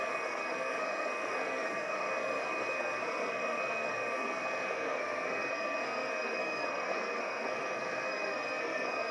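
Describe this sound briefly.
Kirby vacuum cleaner motor running in blow mode, pushing air into a cloth HEPA filter bag. It has just come up to speed and holds a steady, loud whine over a rush of air.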